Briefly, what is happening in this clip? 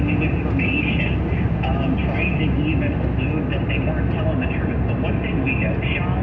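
Steady road noise inside a car's cabin at highway speed on wet pavement, a constant low rumble with tyre hiss, with indistinct talk from the car radio running underneath.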